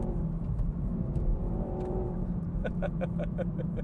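Renault Mégane's turbocharged petrol engine heard from inside the cabin, droning steadily under load in fifth gear at about 2000 rpm: the engine is below its power band and gives little pull. A quick run of short pitched pips sounds near the end.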